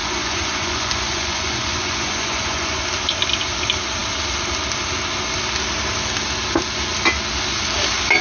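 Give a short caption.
Food frying in a pan with a steady sizzle, while a utensil stirs it, scraping and knocking against the pan.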